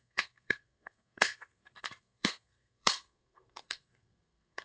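Clear plastic disc cases being handled: a string of sharp plastic clicks and snaps, the loudest about a second and a half and three seconds in.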